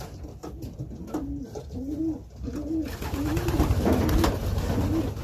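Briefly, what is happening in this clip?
Racing pigeons cooing, low wavering coos repeating in runs, with a few sharp clicks.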